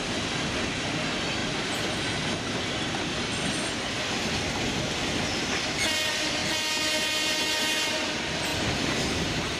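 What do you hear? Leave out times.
Passenger train running steadily along the track, heard from inside an open-sided carriage.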